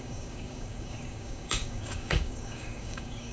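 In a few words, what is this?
pruning shears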